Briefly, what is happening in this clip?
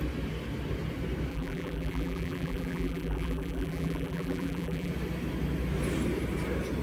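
Steady low engine and road noise inside the cabin of a moving Daihatsu Terios.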